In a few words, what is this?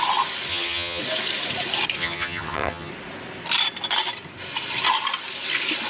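water tap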